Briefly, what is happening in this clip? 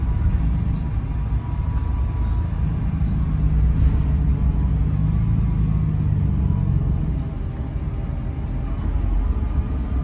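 Volvo B8RLE single-deck bus heard from inside the cabin on the move: the six-cylinder diesel engine and drivetrain running with a steady low rumble under road noise, and a faint whine that shifts in pitch.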